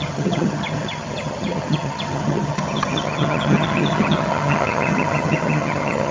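Outdoor airfield ambience: a low, uneven rumble from a distant taxiing twin-engine cargo jet, mixed with wind on the microphone. Short runs of rapid high chirps, about six to eight a second, sit on top.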